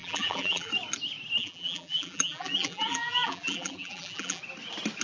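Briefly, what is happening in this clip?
Outdoor background of birds chirping rapidly and continuously.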